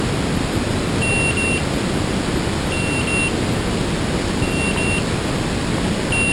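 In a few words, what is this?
beeper collar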